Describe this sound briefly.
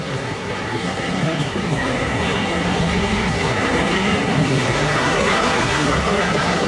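Locomotive air horn sounding five blasts, long, long, long, short, long, the last four in the grade-crossing signal pattern.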